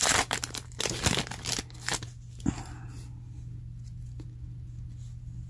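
Trading-card pack wrapper crinkling and tearing as it is pulled open, in several quick bursts over about the first two seconds. After that only a faint steady hum remains.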